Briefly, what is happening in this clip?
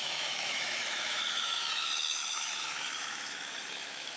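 Long-tail boat with a large automotive engine mounted on its long propeller shaft, passing close at speed.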